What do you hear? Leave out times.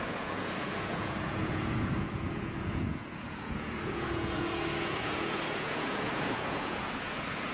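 Road traffic passing.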